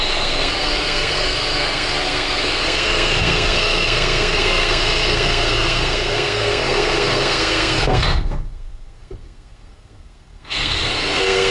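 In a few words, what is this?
drill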